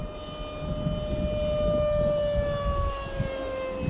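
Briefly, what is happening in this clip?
Small electric RC plane's motor whining steadily overhead.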